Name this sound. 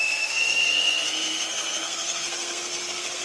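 cordless drill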